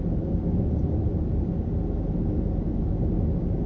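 Steady low rumble of a car driving along a road, engine and tyre noise heard from inside the cabin.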